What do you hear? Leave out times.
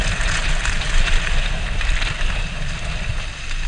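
Steady low rumble of wind on the microphone and tyre noise from a bicycle rolling along a path, with occasional short clicks and rattles.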